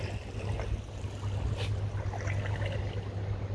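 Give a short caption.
Outdoor ambience: a steady low rumble under an even wash of noise like moving water, with faint scattered sounds over it.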